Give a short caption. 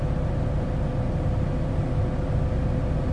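Car engine idling, heard from inside the car's cabin: a steady low rumble with a faint steady hum.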